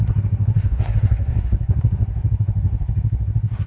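Snowmobile engine idling with a steady, low, even putter.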